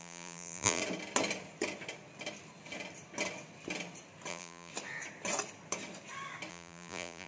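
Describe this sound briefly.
Steel spatula scraping and knocking against a metal kadai while stirring a thick masala of chili powder, fried garlic and onion.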